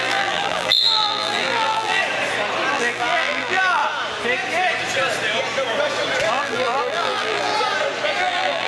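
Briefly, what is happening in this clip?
Many voices talking and calling out at once, echoing in a crowded gymnasium during a wrestling match. Short, high, single-pitch whistle blasts cut through several times.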